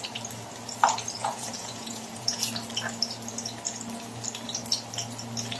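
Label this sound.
frying food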